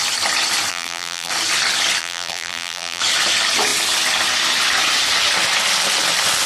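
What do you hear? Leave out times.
Small wet brinjals (eggplants) hitting hot oil in a kadai and sizzling hard, the water from their salted soak making the oil spit.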